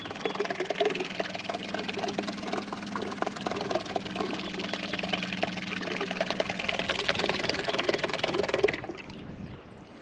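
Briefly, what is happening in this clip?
A boat's motor humming steadily as the hull moves through shallow water, with water churning and splashing underneath.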